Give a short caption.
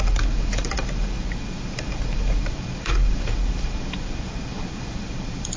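Computer keyboard typing.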